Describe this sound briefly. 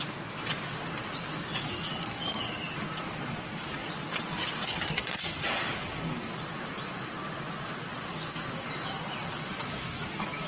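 Steady high-pitched drone of an insect chorus, with scattered small clicks and rustles.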